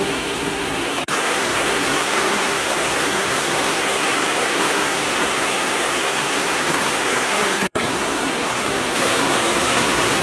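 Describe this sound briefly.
Multnomah Creek rushing over rocks and a small cascade: a steady, loud wash of white water.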